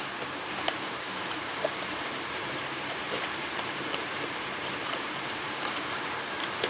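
Steady background hiss with a few faint, light clicks and taps from hands handling a small cardboard box.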